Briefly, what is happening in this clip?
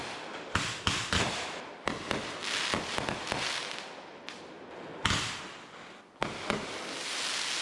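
Consumer aerial fireworks going off in a near-continuous barrage: many sharp launch reports and bursts in quick succession over a crackling haze.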